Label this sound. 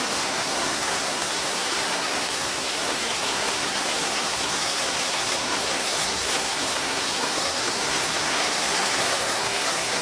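rain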